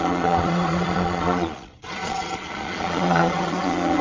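Handheld immersion stick blender running in a glass mason jar, blending a thick blueberry, yogurt and milk smoothie. The motor hum cuts out briefly about one and a half seconds in, then starts again.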